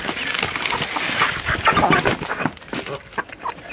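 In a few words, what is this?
chickens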